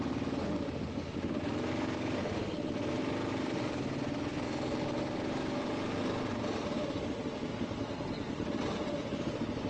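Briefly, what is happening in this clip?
Motorcycle engine running.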